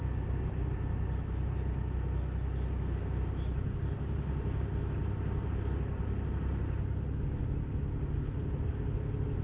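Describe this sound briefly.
Small boat underway: its engine runs with a steady low rumble, mixed with the rush of water along the hull.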